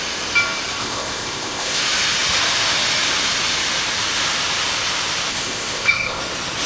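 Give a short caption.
The steel wheels of a steam excursion train's stainless-steel passenger cars roll past close by, clicking rhythmically over the rail joints.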